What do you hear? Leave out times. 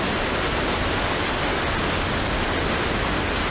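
Steady loud rush of breaking surf mixed with wind buffeting the microphone.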